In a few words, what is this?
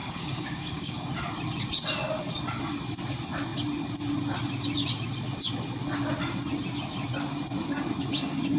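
birds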